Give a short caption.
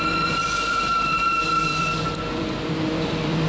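Santiago Metro Line 2 train moving through the station: a steady running rumble with several high whining tones that come and go.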